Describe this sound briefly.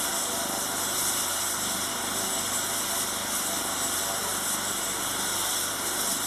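AgustaWestland AW139 helicopter ground-running on its twin turboshaft engines with the main rotor turning: a steady turbine whine and rotor noise at an even level.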